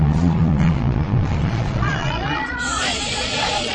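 High-pitched children's voices in the background over a steady low hum that fades out about halfway through, with a burst of hiss lasting about a second near the end.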